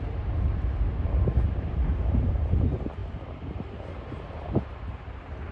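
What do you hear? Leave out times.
Stone-crushing plant heard from a distance: a steady low machinery rumble mixed with wind on the microphone.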